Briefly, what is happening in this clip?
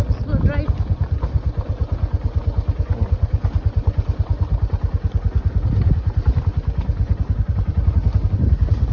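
Motorcycle engine running under way, its exhaust pulses close and steady, rising and easing as the bike is ridden over a rough dirt track.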